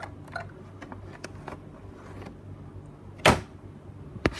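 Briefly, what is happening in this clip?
Clear plastic blister packaging being handled.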